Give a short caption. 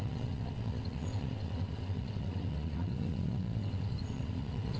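Inside a moving Mercedes-Benz Citaro C2 K city bus.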